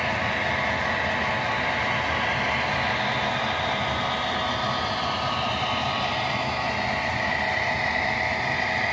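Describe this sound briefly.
Model diesel freight train running along the track: a steady engine hum with the rolling rumble of the cars' wheels on the rails.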